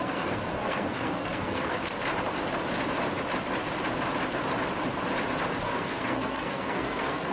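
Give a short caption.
A hailstorm with heavy rain: a dense, steady hiss of rain with many sharp ticks of hailstones striking pavement and standing water.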